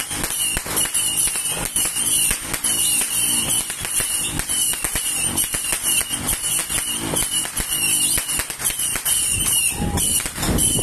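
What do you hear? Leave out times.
Diamond Fireworks Crossfire 200-shot cake firing in rapid succession.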